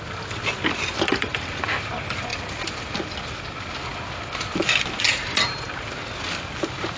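Light taps and clinks on a stainless steel tray as sausages are laid into it by hand from a metal strainer, in a cluster about a second in and again around five seconds in.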